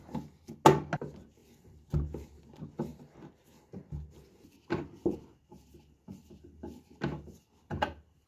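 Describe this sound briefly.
Intermittent clicks, taps and knocks of small metal and plastic telephone parts being handled and fitted by hand on a bench as a crank handle is assembled onto an antique telephone.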